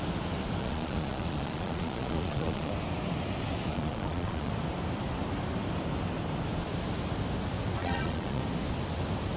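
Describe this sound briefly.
Water pouring steadily over a low concrete weir into a shallow stream pool, a continuous even rush.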